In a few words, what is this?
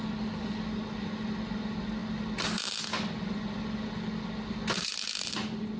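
metal tools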